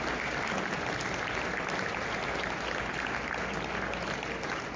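Audience applauding: a roomful of seated guests clapping steadily.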